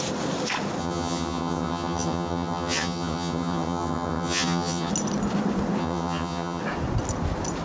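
A dog playing and nosing in snow, giving a few short, sharp sounds about a second or two apart, the loudest about three seconds in.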